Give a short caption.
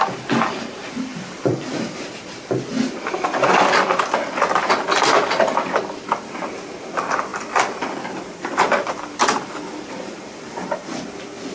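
Plastic model railway coaches being handled and set onto the track by hand: irregular clicks and clatters of wheels and couplings against the rails, in several bursts.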